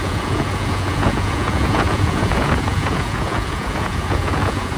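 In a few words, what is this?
motorcycle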